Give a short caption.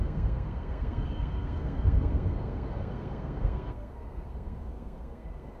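Steady drone of a ship's cargo crane running as it lifts a heavy load, with a faint steady whine and low gusts of wind on the microphone.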